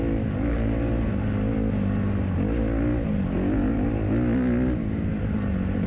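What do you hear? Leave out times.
Honda CRF150RB dirt bike's four-stroke single-cylinder engine running under load on a trail ride, its pitch rising and falling again and again with the throttle.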